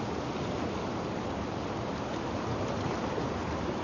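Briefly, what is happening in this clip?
Sea surf washing steadily over the shore rocks.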